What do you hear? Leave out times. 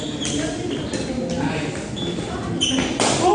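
Badminton rally.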